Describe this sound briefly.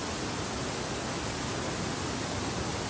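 Steady, even rush of heavy rain and fast-flowing muddy runoff water.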